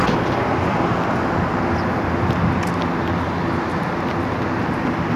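Steady city road traffic noise, an even rush with a low vehicle hum underneath.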